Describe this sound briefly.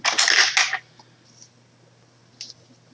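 A hot roller being pinned into rolled hair.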